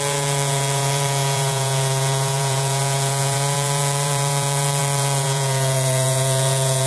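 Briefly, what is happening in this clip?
Husqvarna two-stroke chainsaw running at high speed under load as it cuts a slab from a thick log.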